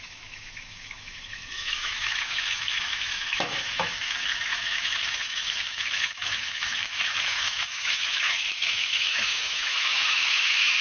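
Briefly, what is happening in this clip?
Whole fish shallow-frying in hot oil in a non-stick wok, a steady sizzle.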